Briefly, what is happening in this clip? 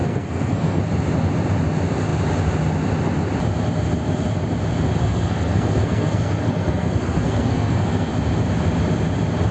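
Passenger ferry under way.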